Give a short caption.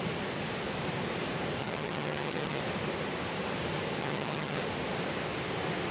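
A large waterfall, the steady even rush of falling water at a constant level.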